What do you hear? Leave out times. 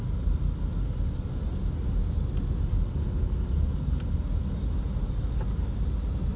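Steady low rumble of a moving car heard from inside the cabin.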